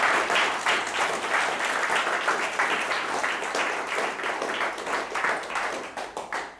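Audience applauding, a dense patter of many hands clapping that thins out near the end and then cuts off suddenly.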